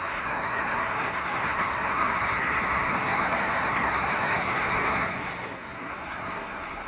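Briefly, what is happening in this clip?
CAT 14G motor grader's diesel engine running under load as the machine works close by, its blade dragging and spreading crushed gravel in a dense, rushing noise.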